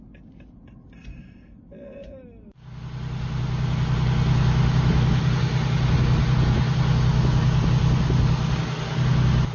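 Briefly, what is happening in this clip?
Heavy truck's Detroit DD15 diesel engine, heard inside the cab.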